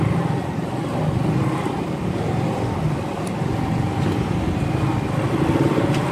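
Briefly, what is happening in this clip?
Motorcycle engine running while riding, its note shifting as the speed changes, with road noise.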